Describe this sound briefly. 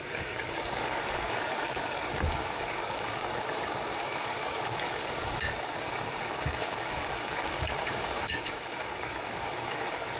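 Tomato and onion sauce sizzling steadily in a stainless steel saucepan.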